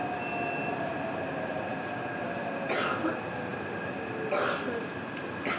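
Taipei Metro train running through the station, a steady rumble with thin electric whines, some gliding slowly down in pitch. Three sharp clacks cut through, about three, four and a half, and five and a half seconds in, the middle one loudest.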